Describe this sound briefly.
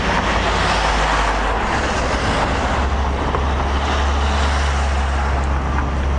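Street traffic: a steady low engine rumble.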